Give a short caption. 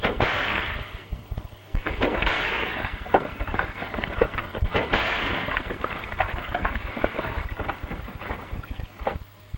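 A whip lashing a man's bare back during a flogging: a series of sharp cracks, each trailing off quickly.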